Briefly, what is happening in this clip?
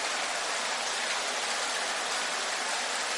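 A large congregation praying aloud all at once, many voices merging into a steady, even wash of sound in which no single voice stands out.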